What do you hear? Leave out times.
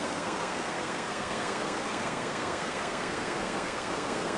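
Whitewater of a mountain creek rushing and cascading over boulders, a loud steady roar of water.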